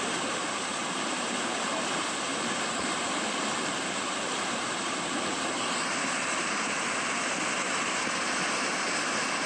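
Fast turbulent whitewater rushing past a concrete wall, a steady, unbroken rushing noise.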